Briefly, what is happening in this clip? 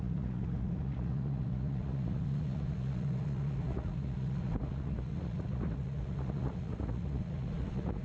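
Towing speedboat's engine running with a steady drone, under heavy wind buffeting on the microphone and rushing water from the wake.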